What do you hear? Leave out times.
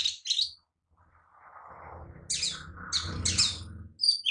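Cucak ijo mini, a small green leafbird, singing in irregular bursts of short, sharp chirps and quick whistled notes, mixed with rougher, noisier passages.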